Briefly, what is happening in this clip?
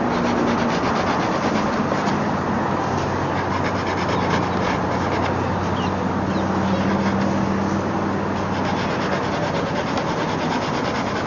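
A soft pastel stick rubbing and scratching across sketchbook paper in continuous back-and-forth strokes, a dry papery scrubbing sound.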